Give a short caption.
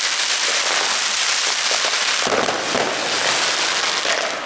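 Fireworks display.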